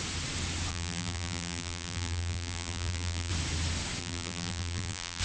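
Steady high-pitched chirring of an insect chorus. About four and a half seconds in, a rushing noise rises and joins it.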